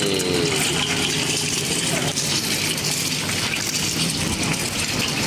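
An egg frying in hot oil in a steel wok: a steady sizzle, over a steady low hum.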